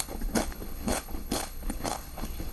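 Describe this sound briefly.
Tortilla-chip nachos being bitten and chewed.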